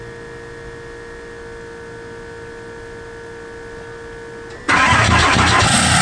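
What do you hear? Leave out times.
Cold start of a 2018 Ram 3500's turbodiesel engine.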